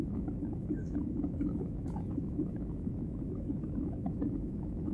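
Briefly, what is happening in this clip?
Steady low drone of a jet airliner's engines and rushing air, heard inside the passenger cabin during the climb after takeoff, with a few faint ticks.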